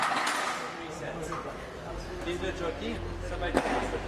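Indistinct voices in an open gym, with a brief rush of noise at the start, a low steady hum from about halfway, and a single sharp knock near the end.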